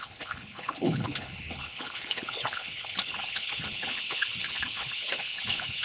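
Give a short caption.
A dog lapping meat juice from a metal bowl: a quick, continuous run of wet licks and laps.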